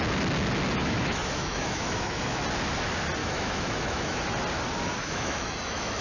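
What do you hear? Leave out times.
Radio-controlled model jet in flight, heard from its onboard camera: a loud, steady rush of air and engine noise.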